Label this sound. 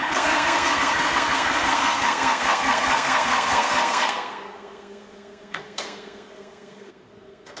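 engine starter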